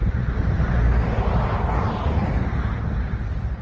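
Wind buffeting the microphone with a low, flickering rumble, and a broad rushing noise that swells about two seconds in and then fades.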